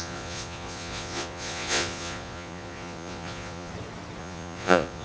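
A bird's rapid trill ending in the first half-second, then quiet handling of paper booklets: a rustle about one and a half seconds in and a sharp tap near the end.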